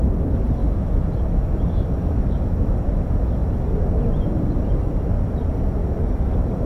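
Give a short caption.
Steady wind rumble on the microphone and tyre noise from a bicycle riding over paving stones and an asphalt path, with a few faint high bird chirps.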